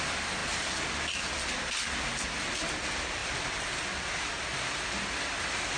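Steady background hiss broken by three short clicks or knocks between about a half and two and a half seconds in, the middle one the loudest.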